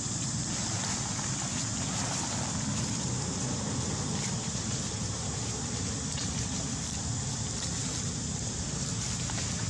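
Steady outdoor background noise, a high hiss over a low rumble, with faint light crackles every second or two from dry leaves as the monkeys move over them.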